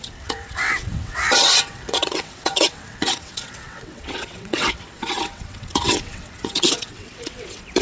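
Metal ladle scraping and knocking against a large metal pot in irregular strokes as mutton pieces are stirred and fried in spice masala, with a low sizzle underneath.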